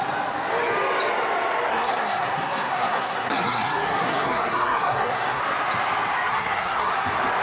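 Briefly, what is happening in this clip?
Live gym sound of a basketball game: a basketball dribbling on a hardwood court over steady crowd chatter and shouting in a large hall, with a short run of high sneaker squeaks late on.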